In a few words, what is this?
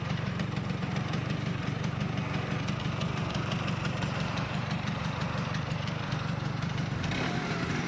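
scooter engine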